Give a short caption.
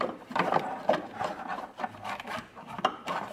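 The BMW 340i's oil filter cap, with a new cartridge in it, being put back into its housing and screwed down by hand: irregular plastic rubbing and scraping with small clicks.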